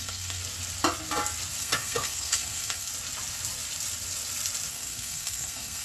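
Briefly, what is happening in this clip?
Sliced onion and capsicum sizzling steadily in hot oil in a frying pan, stirred with a spatula that knocks and scrapes against the pan now and then. The oil has already been tempered with mustard seeds, so this is the onions starting to fry.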